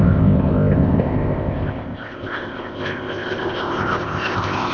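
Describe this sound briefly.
Jet noise from an F-22 Raptor's twin turbofan engines flying past.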